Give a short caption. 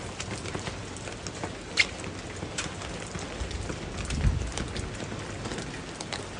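Steady rain falling on wet ground and foliage.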